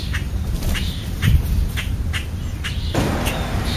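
Birds calling at a feeding spot in short, sharp chirps that come irregularly, a couple each second, over a steady low rumble of wind on the microphone. A brief rustle comes about three seconds in.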